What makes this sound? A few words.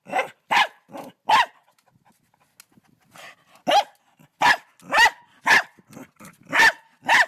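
dog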